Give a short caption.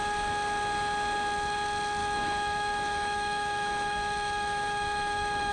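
Electric motor and propeller of an RC flying wing, heard from a camera on board: a steady high whine at constant throttle, over a rush of air across the microphone.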